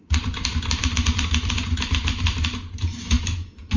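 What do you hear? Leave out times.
Groma Kolibri manual portable typewriter being typed on.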